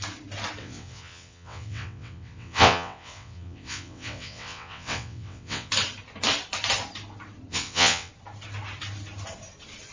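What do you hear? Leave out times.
Magazine pages handled and torn on a kitchen counter: papery rustles and sharp strokes.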